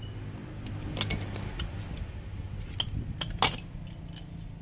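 Metal parts of an oilless compressor's aluminium motor housing clinking and clanking as they are handled and set down on a concrete floor, with a few sharp knocks, the loudest about three and a half seconds in. A steady low hum runs underneath.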